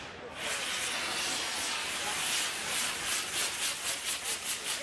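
Maltese ground fireworks (nar tal-art) open with a sharp crack, then the fire jets hiss loudly as they spray sparks. From about halfway through, the hiss pulses about four to five times a second and quickens, as a firework wheel spins.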